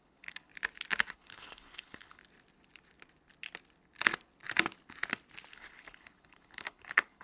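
Clear plastic wrapping film crinkling and tearing as hands pick at it and pull it off a wrapped instrument. Irregular crackles, with the loudest sharp rips around the middle and near the end.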